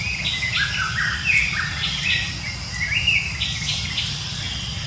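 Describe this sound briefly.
Birds chirping: many short, varied calls, some rising and some falling, over a steady low rumble and a faint high steady tone.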